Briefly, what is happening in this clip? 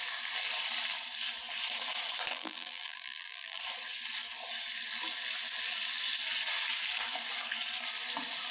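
Beef strips and julienned vegetables sizzling in a nonstick wok as they are stir-fried with a spatula, the soy-sauce marinade just added. A steady frying hiss, broken by a couple of sharp knocks of the spatula against the pan.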